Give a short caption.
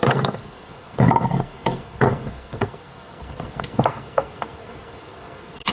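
Irregular metal clanks, knocks and scrapes of hand tools and engine parts as a diesel engine's crankcase is taken apart and its crankshaft worked loose and lifted out.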